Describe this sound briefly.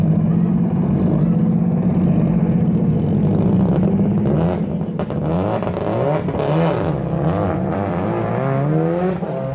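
Racing engine of a silver Mercedes-Benz 190E race car at a hillclimb start line, idling with a steady low note.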